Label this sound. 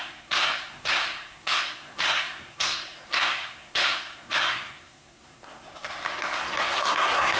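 whip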